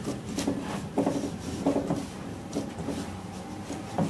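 Hands pinching off soft wheat dough and rolling it into balls in a glass bowl: quiet rubbing and squishing, with about half a dozen light, irregular knocks against the bowl.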